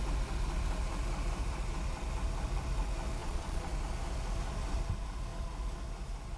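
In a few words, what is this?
truck engine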